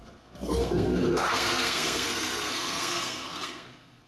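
Commercial flushometer toilet flushing: a sudden loud rush of water about half a second in, then a steady hissing flow that fades out near the end.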